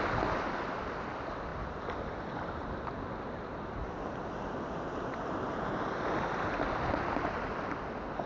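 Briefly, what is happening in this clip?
Surf washing and foaming around a kayak's hull as it is paddled through breaking waves, with wind buffeting the microphone. A few sharper splashes stand out.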